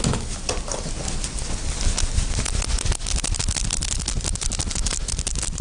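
Rapid, irregular knocking and rattling from a body shaking with Parkinsonian tremor, with the deep brain stimulator switched off. The clicks are sparse at first, then from about two and a half seconds in they come in a dense run of about five or six a second.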